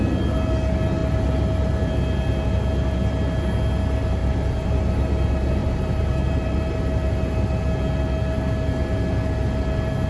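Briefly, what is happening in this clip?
Helicopter engine and rotor running, heard from inside the cabin: a steady, loud low rumble with several steady high tones over it.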